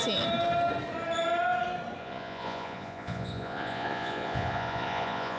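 Volleyball served and then passed in a gymnasium: two dull ball hits, about a second and a half apart near the middle, heard under the voices of spectators.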